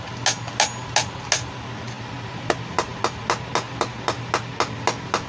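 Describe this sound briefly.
A plastic toy camera's shutter button clicked over and over.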